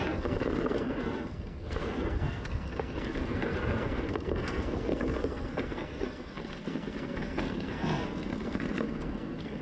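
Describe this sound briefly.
Wind buffeting the bike-mounted camera's microphone as a mountain bike descends at speed, its tyres rolling over gravel and stones, with many small knocks and rattles from the bike going over the rough trail.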